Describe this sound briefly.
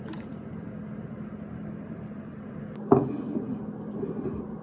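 Tabletop handling sounds while making an iced latte.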